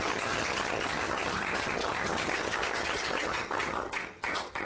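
Small audience applauding by hand, the clapping thinning to a few scattered claps near the end and then stopping.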